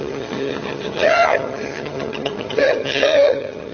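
Short high-pitched voice sounds over a steady hum: one rising and falling about a second in, then two short ones near three seconds.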